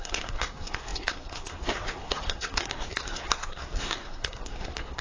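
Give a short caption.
Close-miked biting and chewing of a yellow, black-seeded treat on a stick: dense crackling and crunching, with many small clicks all through.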